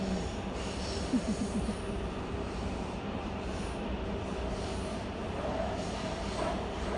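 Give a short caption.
Washington Metro subway car running on the track, heard from inside the car.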